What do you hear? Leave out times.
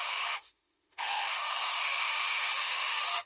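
Electric citrus juicer's motor whirring as orange halves are pressed onto its spinning reamer.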